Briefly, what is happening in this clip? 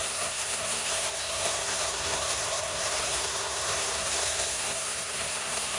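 Kalamazoo 2" x 48" belt sander running with no load: its half-horsepower, 115-volt electric motor and the abrasive belt running over the pulleys make a steady hum and hiss that holds even throughout.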